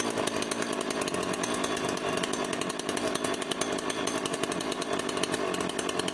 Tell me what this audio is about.
Sound effects > Other mechanisms, engines, machines
Worn-out two-stroke chainsaw starting, idling and free-revving. (HQ VERSION)
An old-ish two-stroke chainsaw starting, free-revving, idling, etc. The sound came out bad in my opinion, i did not realise the muffler was pointing at the microphone and so each combustion caused audio dropouts. I can not re-record the saw as while troubleshooting it after recording the connecting rod gave out. This is the processed, HQ version. There is also an unprocessed version.
chainsaw, engine, idle, motor, rev, saw, start, two-cycle, two-stroke, twostroke